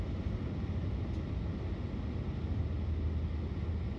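Steady cabin noise of an Airbus A319 in descent, heard from a window seat over the wing: a low rumble of the engines and the rushing air.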